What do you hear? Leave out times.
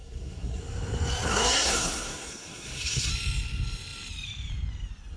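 Brushless-powered ZD Racing Pirates 3 RC buggy on a full-throttle speed run.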